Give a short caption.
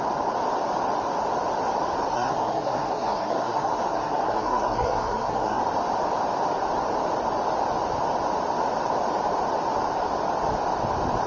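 River water rushing steadily over a rocky riffle close to the microphone, with a few brief low rumbles of wind buffeting the microphone.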